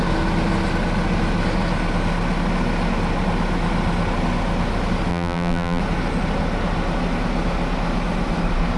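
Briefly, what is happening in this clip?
Heavy farm-machinery diesel engine running steadily, a continuous drone with a few constant hum tones and no change in speed.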